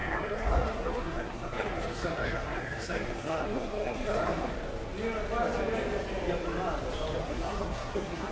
Soundscapes > Urban
Trieste Mercato Coperto
The walla of some elders having a lively discussion in the little cafeteria of the "Mercato Coperto", the covered market of Trieste, Italy, winter 2025. AB omni stereo, recorded with 2 x EM272 Micbooster microphones & Tascam FR-AV2
conversation, elders, group-talking, italia, italy, market, mercado, mercato-coperto, trieste, walla